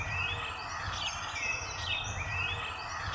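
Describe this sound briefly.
Small birds chirping and twittering over a faint steady background hiss.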